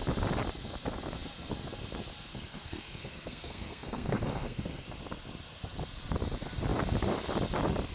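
Bell UH-1H Huey's turboshaft engine and rotor running on the ground, a thin high turbine whine that edges up in pitch about two-thirds of the way through. Wind gusts on the microphone come and go over it.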